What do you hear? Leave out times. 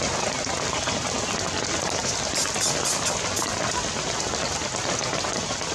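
Steady rain falling, a dense even hiss of drops.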